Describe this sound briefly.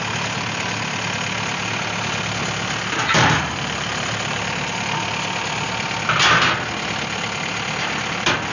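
A diesel engine idling steadily.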